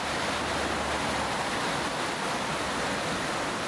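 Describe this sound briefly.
The Ergolz river in flood, its high water rushing steadily.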